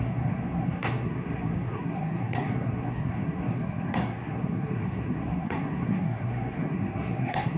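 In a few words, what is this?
click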